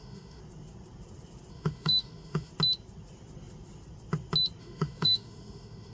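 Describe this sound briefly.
Simrad AP44 autopilot controller giving short high key beeps as its rotary knob is turned to set a pitch offset: five beeps at uneven intervals, each just after a click.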